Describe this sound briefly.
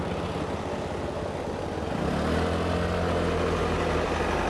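Road traffic starting off and driving over the level crossing as the barriers lift.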